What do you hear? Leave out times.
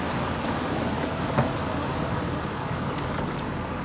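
Shantui bulldozer's diesel engine running steadily while working.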